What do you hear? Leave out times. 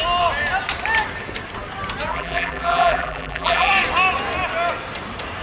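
Several voices shouting short, rising-and-falling calls during lacrosse play, with a few sharp clacks of sticks now and then.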